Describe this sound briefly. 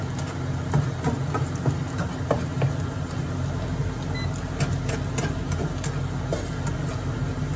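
Hamburger steak patties frying in a nonstick pan: a steady sizzle with scattered small pops and spatula clicks over a constant low hum.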